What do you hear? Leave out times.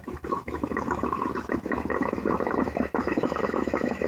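Glass mini rig bubbling as water is pulled through its perc during a long inhaled hit.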